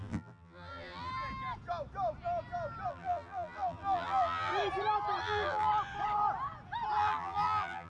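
A rubber kickball is kicked once, a sharp thump, and players then shout and cheer, with rapid repeated calls and overlapping yelling that grow loudest in the middle and fade near the end.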